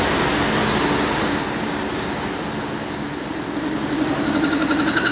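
Traub-type automatic lathe running as it cuts pipe under a flood of coolant: a steady mechanical drone and hiss, with a higher whine coming in near the end.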